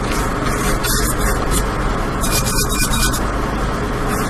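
Paintbrush bristles scrubbing acrylic paint onto a board in repeated short strokes, a dry scratchy rubbing sound.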